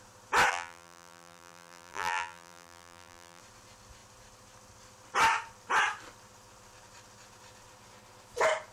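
A Siberian Husky and a mixed-breed dog trading short single barks, five in all, spaced one to three seconds apart, with two close together about five and a half seconds in.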